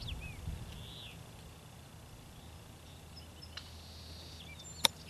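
A golf wedge striking a ball on a chip shot: a single sharp click about five seconds in. Birds chirp in the background.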